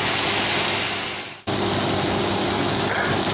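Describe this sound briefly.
Tomatoes and onions sizzling in oil over the steady hum of an induction cooktop's cooling fan.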